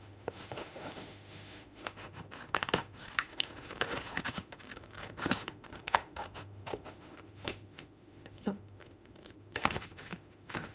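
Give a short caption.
Plastic treat pouches crinkling and tearing as they are opened and handled.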